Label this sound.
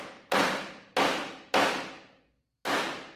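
hammer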